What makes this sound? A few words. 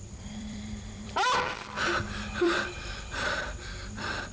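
person breathing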